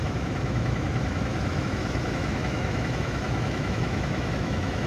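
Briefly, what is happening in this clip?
Ship's diesel engine running steadily: a constant drone with a steady hum held throughout.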